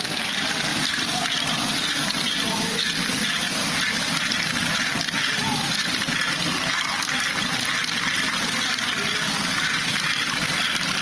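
Steady clatter of many small plastic balls rolling and tumbling through LEGO Great Ball Contraption modules, with their motors and gears running. A denser run of fine clicks comes in near the end.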